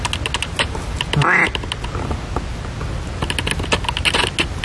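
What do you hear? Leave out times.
Duck quacking.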